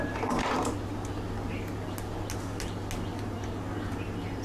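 Hands and pliers handling a small power-supply module with a metal heatsink on a circuit board. There is a short, loud scrape about half a second in, then a few light clicks, over a steady low hum.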